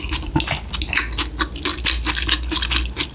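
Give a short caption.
Close-miked eating of Buldak stir-fried spicy ramen noodles: wet slurping of noodles off a spoon and steady chewing, with many small irregular clicks throughout.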